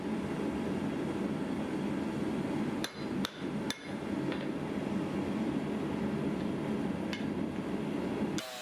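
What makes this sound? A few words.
hammer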